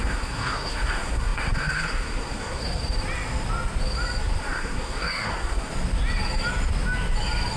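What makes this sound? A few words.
birds and cricket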